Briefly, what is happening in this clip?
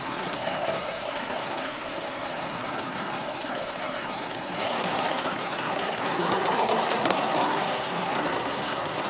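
Small electric gear motor driving the wooden drum and wooden feed screw of a home-built phonautograph, a steady mechanical whirring and grinding.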